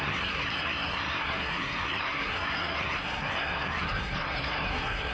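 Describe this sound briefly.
Steady hiss with a low hum from electric locomotives standing powered up, slowly easing in level.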